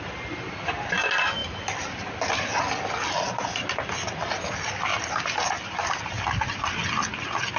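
Water poured from a mug into a steel bowl of ground mustard paste, a short splash about half a second in, then a steel spoon stirring the paste into a thin mix, clinking and scraping against the sides of the bowl.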